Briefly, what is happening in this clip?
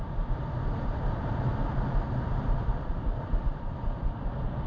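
Wind and road noise on a head-mounted action camera while riding an e-bike, with a steady low rumble.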